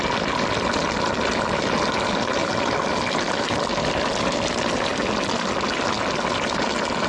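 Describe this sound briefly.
Pinakbet vegetable stew simmering in a pan: a steady bubbling hiss crackling with tiny pops.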